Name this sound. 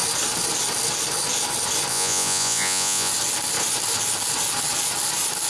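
servo motor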